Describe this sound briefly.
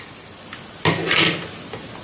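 Four or five sharp clicks and clinks of small hard tools handled on a workbench during soldering.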